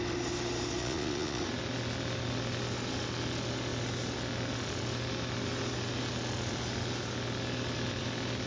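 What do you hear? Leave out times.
Cobbler's finishing machine running steadily with a low hum as a new rubber boot sole edge is sanded against its spinning wheel.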